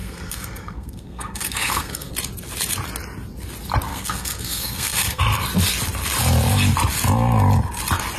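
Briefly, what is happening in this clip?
Two dogs play-wrestling on a plush dog bed.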